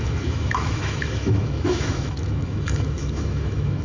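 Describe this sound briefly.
A metal ladle scooping soup from a pot into a ceramic bowl: about four sharp clinks of metal on the pot and bowl, with broth splashing in, over a steady low hum.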